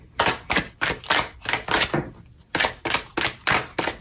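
Tarot deck being shuffled by hand: a quick run of crisp card slaps, about four a second, with a short pause a little past the middle.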